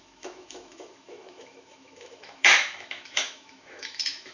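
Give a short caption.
Irregular clicks, taps and scrapes of hands working a black plastic emergency-stop contact housing.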